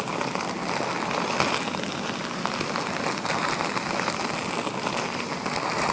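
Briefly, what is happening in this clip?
Fingers rubbing and scratching over a sheet of crumpled tissue paper, making a quiet, continuous crinkling and rustling.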